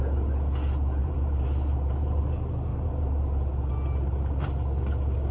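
Steady low drone of a New Flyer Xcelsior city bus under way, heard from inside the passenger cabin, with a few faint rattles.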